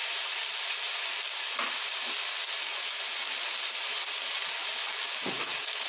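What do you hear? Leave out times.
Chuck roast searing in an enameled cast-iron Dutch oven: a steady sizzle throughout.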